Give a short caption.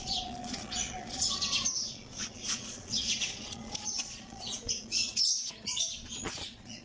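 Small birds chirping busily, many short high chirps in quick succession.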